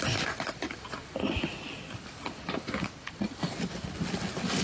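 Scattered light clicks, taps and rustles of hands handling items and packaging in a subscription box, with a louder rustle near the end.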